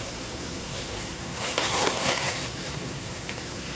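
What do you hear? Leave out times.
Camping gear of fabric or plastic being unpacked and unrolled on dry leaf litter.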